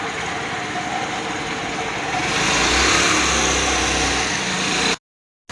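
Motor scooter engine running, then revving louder about two seconds in as it pulls away. The sound cuts out abruptly for a moment near the end.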